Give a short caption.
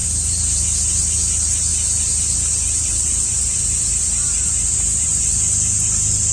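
Steady high-pitched chorus of summer insects droning without a break, over a faint low steady rumble.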